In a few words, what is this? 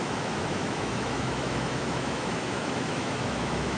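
waterfall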